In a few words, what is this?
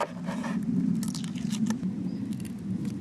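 knife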